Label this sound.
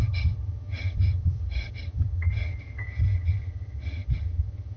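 heartbeat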